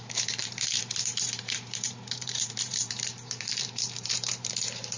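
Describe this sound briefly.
Crinkling and tearing at a foil Magic: The Gathering booster pack wrapper, a long irregular run of sharp crackles as the tough pack resists being torn open by hand.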